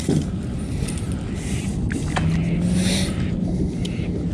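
Two sharp knocks at the start, then light rustling and a click as a salmon is handled in a rubber-mesh landing net inside a plastic kayak. A faint low hum runs under the second half.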